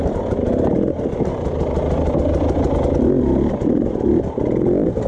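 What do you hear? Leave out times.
Dirt bike engine running hard and revving up and down over and over as the bike is ridden over rough rocky ground.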